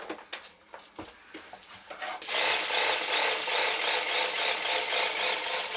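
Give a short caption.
Wagner Control Pro 250M airless paint sprayer spraying. After a few faint clicks.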